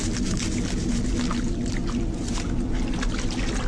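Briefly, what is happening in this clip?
Wet mud and stream water being scooped and scraped by hand, with frequent small splashes and sloshes, over a steady low hum.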